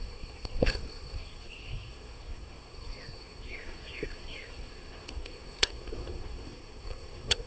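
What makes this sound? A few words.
bird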